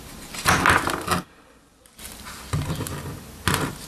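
Rusty brake caliper carrier being handled on a workbench: a cluster of scraping clatters of metal on the bench about half a second in, then lighter knocks and rustling from gloved hands.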